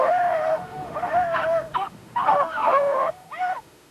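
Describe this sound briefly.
A pack of beagles baying in full cry on a rabbit's trail, several hounds' drawn-out howling calls overlapping.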